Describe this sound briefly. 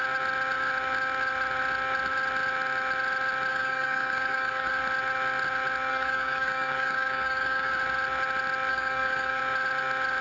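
Electric motors and propellers of a small camera drone, heard from the camera on board: a steady whine made of several held tones.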